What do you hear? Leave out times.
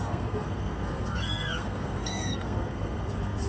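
Kittens mewing.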